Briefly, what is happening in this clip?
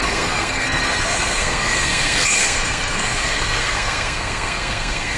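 Electric RC drift cars, one a Yokomo YD-2ZX, running a tandem on a tile floor.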